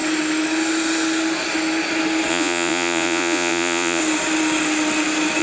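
High-powered countertop blender running steadily at full speed, puréeing a thick pumpkin, onion and cashew soup, its motor holding one steady pitch over a rush of noise.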